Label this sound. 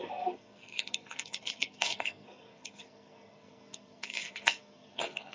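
card wrapper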